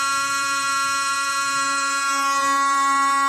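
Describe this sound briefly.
Simplex 4041 fire alarm horn, a rebranded Federal Signal 450 DC mechanical vibrating horn, sounding one loud, steady, unbroken tone after its pull station has been pulled.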